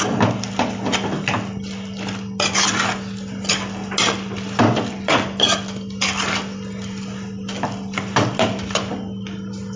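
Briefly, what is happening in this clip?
A spoon stirring grated coconut and jaggery syrup in a metal pan, scraping and clinking irregularly against the pan over a steady low hum.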